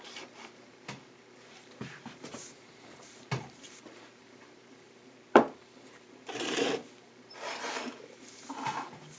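Handling noises: light taps and scrapes of a swivel knife and its leather strop, a sharp knock about five seconds in, then several short rubbing sounds of cloth against the microphone as the camera is moved.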